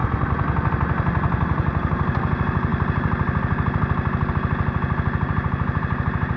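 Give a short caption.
Scout T-12 mini tractor's single-cylinder diesel engine running steadily under load, driving a rear-mounted rotary tiller through the soil.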